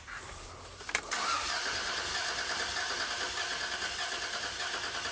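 A 1998 Toyota 4Runner's 3.4-litre V6 (5VZ-FE) cranking over on the starter, with the number two spark plug removed, for a cranking compression test. The cranking starts with a click just over half a second in and then runs on with an even, rapid beat.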